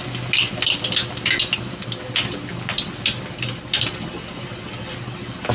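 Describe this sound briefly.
Battered green chili fritter frying in hot oil in a metal kadai.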